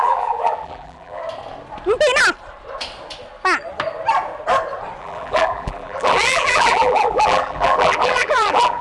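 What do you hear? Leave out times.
A large pack of mixed-breed dogs barking and yipping in many short overlapping calls, with whining cries among them.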